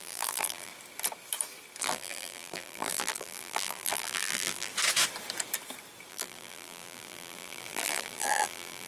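Metallic clicks and clinks of a hand-operated reloading press as a 147 grain bullet is seated in a 9mm Luger case. The press stops partway through, and a cluster of clinks with a brief metallic ring comes near the end as the loaded round is handled.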